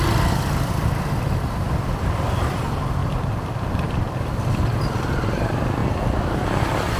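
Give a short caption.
Steady low rumble of road and wind noise from a moving vehicle, with other traffic passing now and then.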